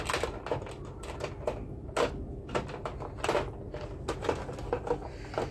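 Irregular hard plastic clicks and knocks of a Nerf Elite Stryfe toy blaster being handled, about a dozen in all, a few louder ones near the middle.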